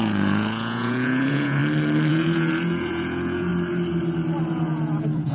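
UAZ off-road 4x4's engine revving hard as the vehicle accelerates away across a wet field. The engine note dips about half a second in, then climbs and holds high and steady, sagging briefly near the end.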